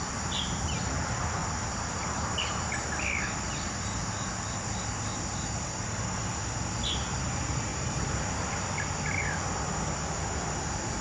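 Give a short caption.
Outdoor insect chorus droning steadily at a high pitch, with short high chirps scattered throughout.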